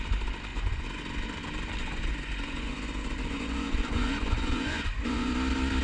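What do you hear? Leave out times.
Honda CR250 two-stroke single-cylinder motocross engine heard from on board, revving up and down through the gears.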